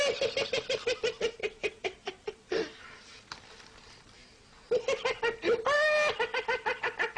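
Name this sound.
laughter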